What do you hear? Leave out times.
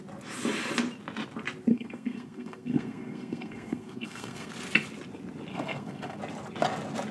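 Close-up chewing of a big bite of burger.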